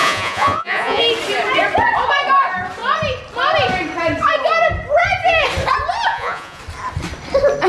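Several children's excited, high-pitched voices shrieking and talking over each other, with no clear words.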